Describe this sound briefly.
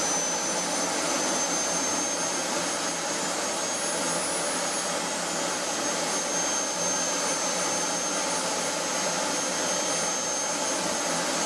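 JetCat P-160 model turbine engine in an RC F-4 Phantom running steadily on its first run: an even jet rush with steady high-pitched whine tones.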